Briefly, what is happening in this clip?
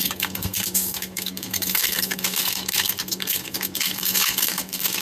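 Foil wrapper of a 2020 Donruss Optic football card pack being torn open and crinkled by hand, a dense run of sharp crackles.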